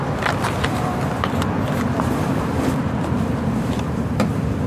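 Several faint, short, sharp clicks and light taps over a low steady hiss; near the end, a mobile phone being set down on a wooden slatted bench.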